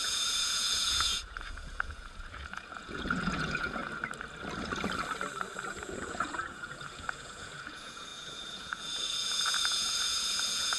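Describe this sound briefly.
Underwater ambience heard through a diver's camera: a steady hiss and low rumble.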